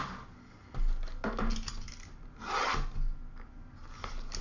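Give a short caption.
Hands handling trading-card packaging: plastic wrappers crinkling and rustling in repeated bursts, with tearing and a few light knocks.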